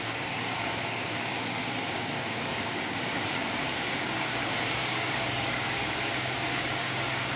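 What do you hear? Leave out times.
Sawmill log band saw running and ripping lengthwise through a large log on the carriage: a loud, steady mix of motor hum and cutting noise.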